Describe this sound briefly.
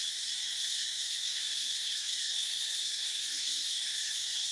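Insects droning in a steady, high-pitched chorus.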